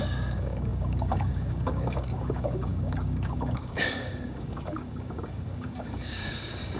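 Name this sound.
boat motor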